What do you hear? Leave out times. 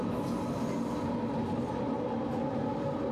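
Sanriku Railway diesel railcar running along the line, heard from the cab: a steady engine hum over continuous wheel-on-rail noise.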